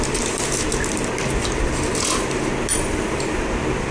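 Metal spoon clinking and scraping lightly against a small glass bowl as water is scooped in it: a string of faint clicks, with one louder clink about three seconds in.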